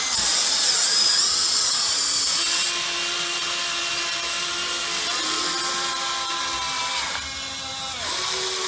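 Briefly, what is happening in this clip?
Huina 580 RC excavator's electric drive motors whining as it digs. The pitch jumps between levels and slides up and down as the boom, arm, bucket and swing functions start and stop.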